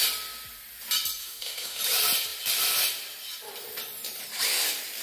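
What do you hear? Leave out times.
Corded electric drill boring holes through an aluminium track, running in a series of short bursts with pauses between.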